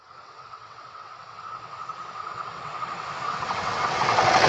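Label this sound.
train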